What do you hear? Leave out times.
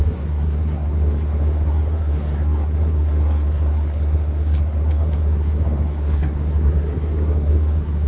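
Steady low rumble with the loudness wavering, and a few faint clicks.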